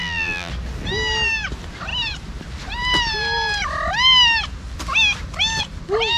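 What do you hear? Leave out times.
A cat meowing over and over.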